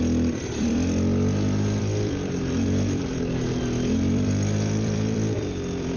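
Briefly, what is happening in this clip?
ATV engine running under way on a dirt track, its revs rising and falling again and again as the throttle is worked. It has a deep, booming note.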